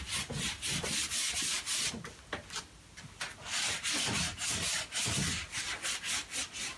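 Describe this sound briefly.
Oil paint being rubbed and scraped over unstretched canvas by hand and brush.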